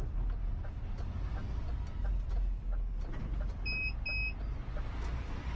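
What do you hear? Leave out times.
Diesel engine of a refuse truck running as it is driven, heard from inside the cab. Its low drone steps up and down in pitch several times.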